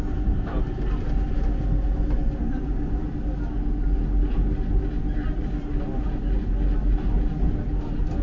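Düsseldorf Airport SkyTrain, a suspended monorail, running: a steady low rumble with a constant hum.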